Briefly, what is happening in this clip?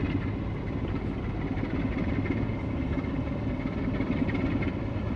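Diesel engine of a CFR 060-DA (LDE2100) locomotive running as the locomotive moves slowly with its train, a steady engine drone that gradually grows fainter.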